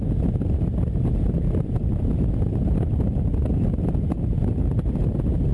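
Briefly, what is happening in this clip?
Cruiser motorcycle running at road speed, with steady wind buffeting on the microphone over the engine.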